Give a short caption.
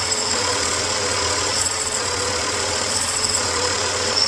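WM18 milling machine running, its spindle driving a 14 mm cutter that is recessing a bolt-head counterbore into a metal plate. The motor and spindle give a steady whine over a low hum, with a slight rise and fall as the cutter works.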